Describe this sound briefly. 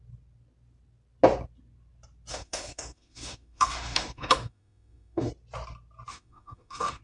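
Clicks and knocks of metal tools, wires and a socket extension being handled and set down on a table.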